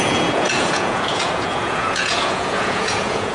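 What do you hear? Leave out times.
Metal clinks and taps of a spanner on anchor-bolt nuts in a concrete wall.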